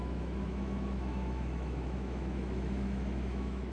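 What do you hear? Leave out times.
Passenger train arriving at a station platform.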